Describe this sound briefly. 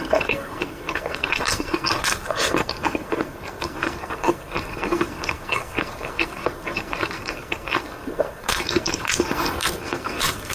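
A person biting into and chewing grilled sausage, with many irregular sharp mouth clicks throughout.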